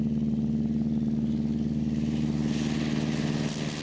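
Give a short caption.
Stampe biplane's piston engine and propeller running steadily as the aircraft taxis close past.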